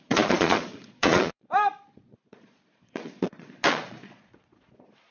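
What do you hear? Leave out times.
Rifle shots on an outdoor range.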